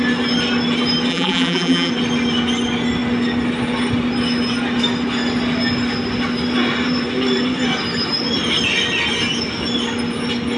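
Caterpillar tracked excavator travelling on pavement: its diesel engine runs with a steady hum while the steel tracks grind and squeak.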